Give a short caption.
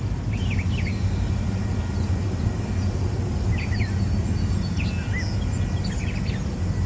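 Outdoor ambience: small birds chirping in short scattered calls over a steady low wind rumble.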